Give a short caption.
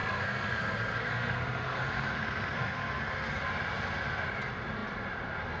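Heavy diesel earthmoving machines running together: Caterpillar 769 off-highway haul trucks working under load and tipping their dump bodies, with a D7R bulldozer working alongside, as one steady loud engine din.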